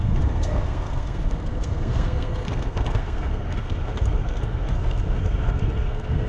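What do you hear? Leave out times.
Wind buffeting the microphone of a moving camera, a steady low rumble, with a faint thin whine that dips in pitch and comes back up a couple of times.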